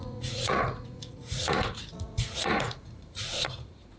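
Kitchen knife slicing a carrot into rounds on a wooden cutting board: four chops, about one a second, each knife stroke going through the carrot and striking the board.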